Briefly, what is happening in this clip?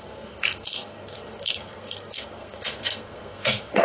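A live golden cuttlefish (Sepia esculenta) being pulled apart by hand as its white cuttlebone is drawn out of the mantle: irregular sharp wet clicks and crackles.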